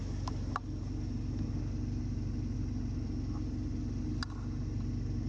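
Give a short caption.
Old car's petrol engine idling steadily at about 700–750 rpm, with the engine computer controlling the idle after the idle-adjust wire has been unplugged. A few light clicks sound over it.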